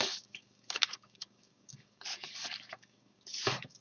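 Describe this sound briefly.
Oracle cards and their cardboard packaging being handled: scattered soft scrapes, rustles and light taps, each brief, with quiet gaps between.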